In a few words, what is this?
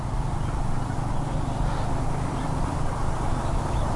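rifle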